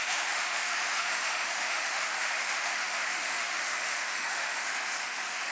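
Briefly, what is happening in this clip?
Audience applauding.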